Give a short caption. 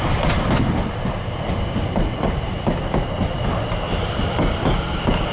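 Two London Overground Class 710 electric multiple units pass one after the other. Each makes a steady rail rumble with clickety-clack from the wheels over rail joints and a high electric whine.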